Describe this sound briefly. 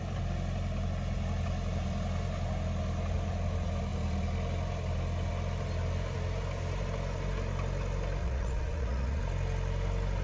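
Heavy diesel engine of earthmoving machinery running steadily, deep and even, with no sharp knocks or clanks.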